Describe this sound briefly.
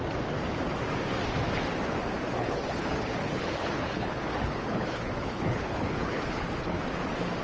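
Big whitewater rapids rushing and churning around a canoe at high water, a steady loud wash of water with wind buffeting the microphone.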